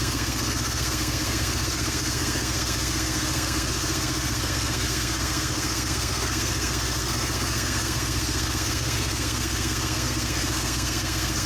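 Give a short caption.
Honda XL175's single-cylinder four-stroke engine idling steadily, its top end freshly rebuilt with a new camshaft.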